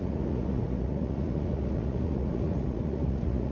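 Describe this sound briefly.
Steady road and engine noise inside a moving car's cabin: an even, low drone with no changes.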